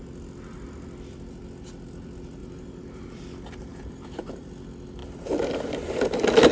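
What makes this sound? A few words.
toy car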